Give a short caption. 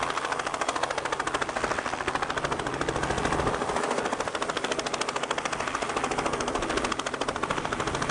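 Robinson R44 Clipper II helicopter running close by: a fast, steady chop of the rotor blades over the drone of its six-cylinder piston engine.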